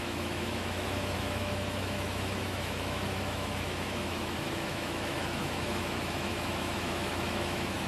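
A mini dump truck's small engine running steadily, driving a PTO hydraulic pump that raises the tipper bed, with a constant low hum.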